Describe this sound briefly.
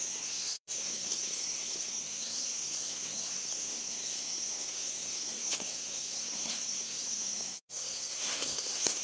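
Steady high-pitched drone of forest insects.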